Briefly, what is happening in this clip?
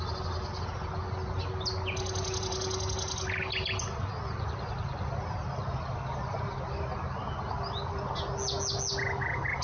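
Common nightingale singing.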